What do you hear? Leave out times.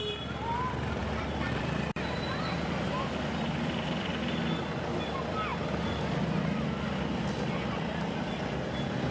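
Street traffic: engines of auto rickshaws, a small truck and scooters running as they drive through a waterlogged road.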